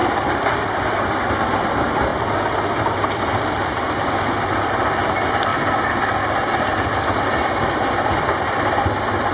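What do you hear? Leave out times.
Tracked mobile rock crusher running with a CAT 330D excavator working over it: diesel engines and crushing rock in a steady, loud mechanical din.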